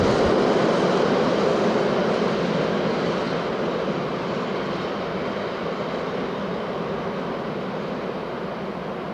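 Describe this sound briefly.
A train passing on the tracks.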